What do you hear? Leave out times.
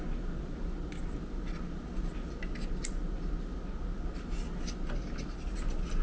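Hands handling wiring and a small circuit board inside an air handler.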